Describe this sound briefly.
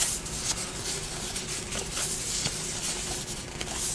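Baseball trading cards being handled and flipped through by hand: a scattering of soft clicks and slides over a faint steady hum.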